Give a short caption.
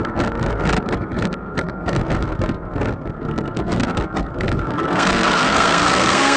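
Wind buffeting the microphone of a camera on a moving motorcycle, with the engine running underneath.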